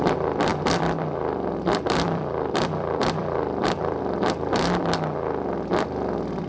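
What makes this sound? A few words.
car engine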